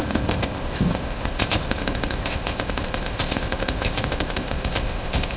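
Computer keyboard being typed on: quick keystroke clicks in short, uneven runs.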